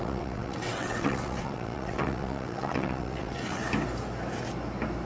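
Silicone spatula stirring a thick milk-and-sugar mixture in a stainless steel saucepan, soft scrapes against the pan about once a second, over a low steady hum.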